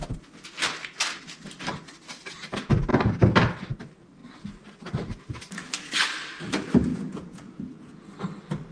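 Hand-handling noise on a plywood miter-saw dust hood: scattered light knocks and taps, with a short stretch of rubbing about six seconds in, as a flexible sheet is fitted over the front of the saw.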